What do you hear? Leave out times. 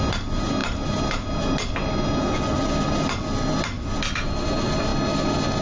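Light, irregular hammer blows on the red-hot end of a ¾-inch square steel bar over the anvil, rounding off its folded corners and edges.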